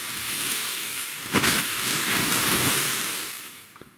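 Snow sliding off a tarp shelter in a mass: a rushing hiss that swells sharply about one and a half seconds in and dies away near the end.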